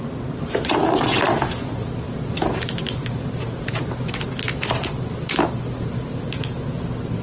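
Irregular light plastic clicks and knocks from a circular cat track toy, its ball rattling and bumping along the plastic track as a cat paws at it.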